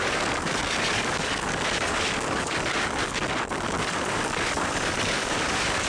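Strong wind buffeting the microphone, a loud, steady rushing noise.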